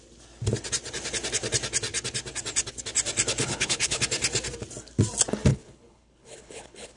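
Pencil-top rubber eraser rubbed quickly back and forth on paper for about four seconds, rubbing out pencil lines, followed by two knocks.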